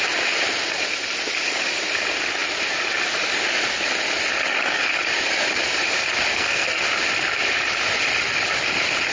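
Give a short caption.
Skis sliding and scraping over packed, groomed snow: a continuous scraping hiss that swells louder now and then.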